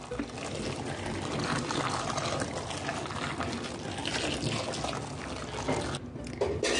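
Boiling water being poured steadily into a metal bowl of red bell peppers, filling it up; the pour stops about six seconds in, followed by a brief sound near the end.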